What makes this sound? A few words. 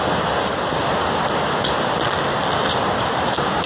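creek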